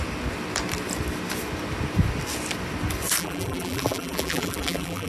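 Duct tape being pulled off a toy soda can, with scattered small clicks and rustles of handling and a short tearing rasp about three seconds in.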